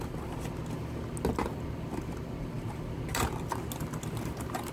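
A few sharp clicks and crinkles from a cardboard toy box and the plastic-bagged accessories in it being handled, with two louder clicks about one and a half seconds in and three and a half seconds in.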